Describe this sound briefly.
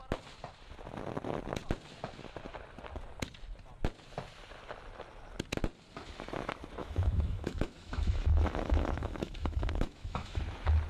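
Aerial fireworks and firecrackers going off in quick, irregular succession.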